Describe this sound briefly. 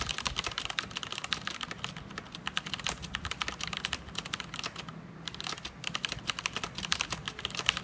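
Fast, continuous typing on a mechanical keyboard with Cherry MX Brown switches: a dense stream of key clacks, broken by a few short pauses.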